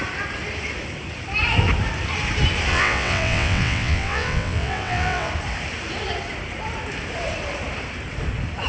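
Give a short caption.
Water splashing and sloshing in a swimming pool as children swim and play, with children's voices throughout.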